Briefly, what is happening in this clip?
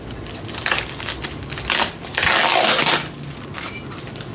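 Packaging being handled.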